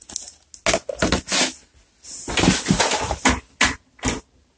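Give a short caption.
Handling noise: irregular rustles, scrapes and light knocks as things on a tabletop are moved about, including a cardboard microphone box being turned around.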